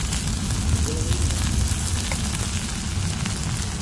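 Omelette sizzling in oil on a black iron tawa over an open wood fire, with scattered crackles and a steady low rumble underneath.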